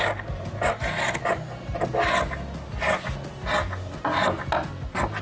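Scissors snipping through the fringe of a macramé cord feather, snip after snip at about two a second, as it is trimmed to shape.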